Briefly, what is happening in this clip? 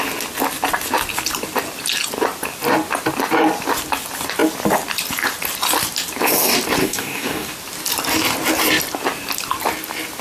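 Close-up eating sounds: raw cucumber and pig's ear being bitten and chewed, with irregular crunches and wet chewing and a few louder bites.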